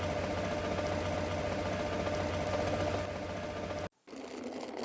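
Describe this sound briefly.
Small battery-powered electric motor running steadily, turning the drum of a miniature toy concrete mixer, with a constant whine and rattle.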